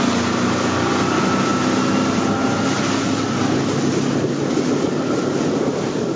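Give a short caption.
Mercury F150 outboard accelerating hard from low speed.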